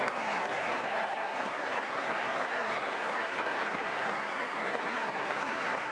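An audience applauding: sustained, dense clapping that swells up at the start and holds steady.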